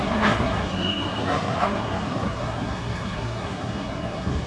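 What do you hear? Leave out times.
Gomaco-built replica Birney streetcar rolling along street rails, its running gear humming steadily.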